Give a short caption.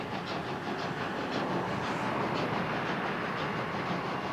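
German class 44 steam locomotive 44 546, a three-cylinder 2-10-0, working hard at the head of a heavy freight train.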